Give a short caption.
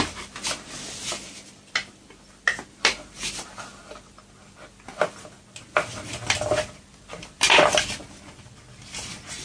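Hard plastic housing parts of an industrial vacuum cleaner's motor head being handled and pulled apart.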